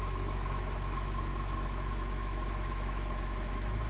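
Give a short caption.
JCB 3DX backhoe loader's diesel engine running while the backhoe works.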